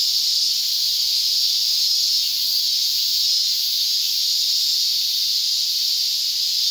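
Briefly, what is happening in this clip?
Cicadas in a dense chorus, a steady high-pitched buzz that holds unchanged throughout.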